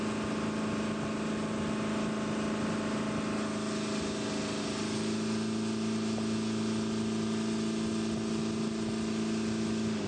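Engine of a motorized outrigger boat (bangka) running steadily under way, over the hiss of rushing water and wind. About nine and a half seconds in it is throttled back and its pitch falls away as the boat slows.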